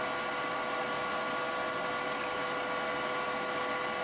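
Steady machine whir, a fan-like noise with several steady whining tones over it.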